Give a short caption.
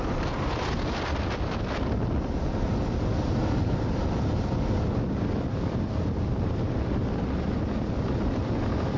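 Wind buffeting the microphone on a speedboat under way, over the steady drone of its engine and the rush of the wake.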